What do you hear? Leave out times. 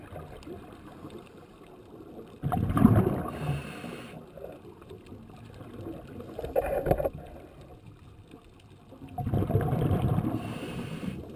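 Scuba regulator breathing underwater.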